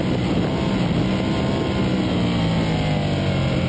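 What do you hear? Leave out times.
Ducati 1199 Panigale's V-twin engine at full throttle, its pitch climbing and dropping back at each upshift, with heavy wind rush over the bike at top speed.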